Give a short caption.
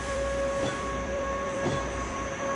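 Standing trains giving a steady hum of several held tones.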